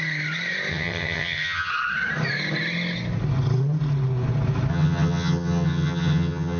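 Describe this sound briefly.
Classic Ford Mustang engine revved repeatedly with the car standing still.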